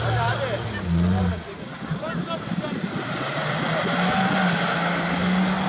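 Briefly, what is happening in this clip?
Jeep CJ Renegade's engine working hard through mud.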